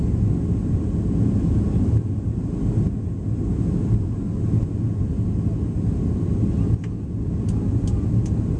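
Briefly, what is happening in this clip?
Steady low rumble of a Boeing 737's engines and rushing air heard inside the passenger cabin as the jet descends to land.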